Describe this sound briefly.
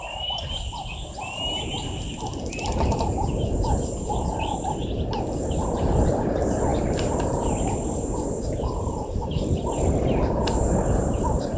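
Birds calling in the bush, with runs of short rising chirps, over a steady high insect drone.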